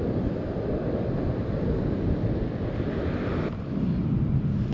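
Wind rumbling on the microphone over the wash of surf on the beach.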